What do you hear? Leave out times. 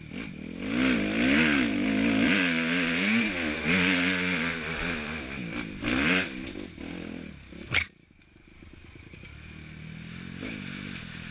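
Kawasaki motocross bike engine revving up and backing off again and again on a dirt track, with rushing wind on a helmet-mounted microphone.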